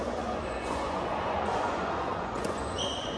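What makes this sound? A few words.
pickleball paddle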